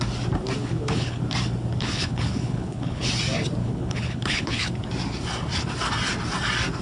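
An old plastic card rubbed and scraped in repeated soft strokes across wet, ink-soaked printing paper, spreading the ink, with a few small clicks.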